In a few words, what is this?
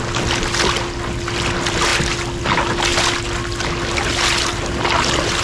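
boat paddle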